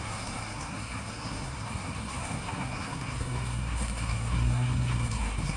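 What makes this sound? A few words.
heavy machinery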